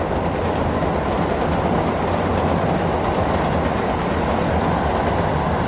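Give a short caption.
A Tokyu 5050-series (4000 subseries) electric train running past, its wheels clattering rhythmically over the rail joints. After a brief dip, a Tobu 9000-series electric train passes loudly.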